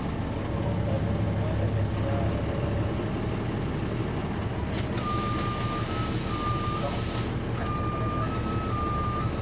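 Bus diesel engine (Caterpillar C13) running, heard from on board, with a falling whine at first as it slows. About five seconds in there is a burst of air hiss lasting about two seconds, and a warning beeper alternates between two close tones for about five seconds.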